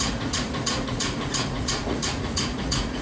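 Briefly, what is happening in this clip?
Homemade soda-can Stirling engine running on a tealight.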